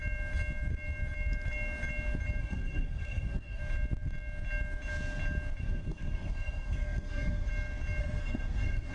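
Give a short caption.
Freight train approaching and passing, led by GE Dash 9-44CW diesel locomotives.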